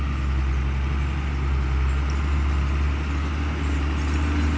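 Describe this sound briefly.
Hino FM8J cargo truck's diesel engine running under load at a slow, steady pace as it works along a dirt track, a deep, even drone. Faint light rattles and clicks sit over it.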